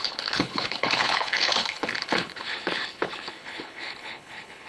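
Printed cardboard puzzle box being handled and opened: a quick run of scrapes, taps and crinkles of the cardboard flap and packaging, fading out after about three seconds.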